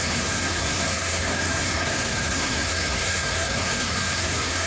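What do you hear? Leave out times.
Standing 1901 steam locomotive hissing steadily as steam vents from its boiler, with a thin steady tone over the hiss.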